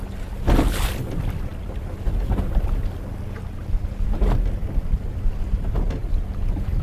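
Wind buffeting the microphone on a small boat, with water slapping against the hull in a few brief surges and a faint steady hum underneath.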